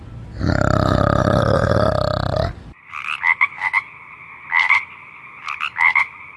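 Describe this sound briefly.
Two long, loud, pitched animal calls from an orangutan, with a short gap between them.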